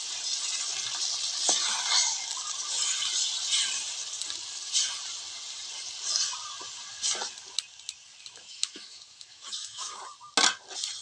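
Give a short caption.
A metal ladle clinks a few times against an aluminium pot of caramelized sugar.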